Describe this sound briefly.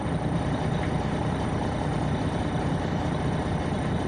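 2002 MCI D4500 coach's Detroit Diesel Series 60 inline-six diesel running steadily, heard from inside the bus, with an even, unchanging engine pitch.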